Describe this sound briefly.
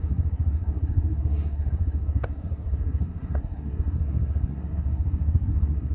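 Honda Monkey 125's single-cylinder four-stroke engine idling at a standstill.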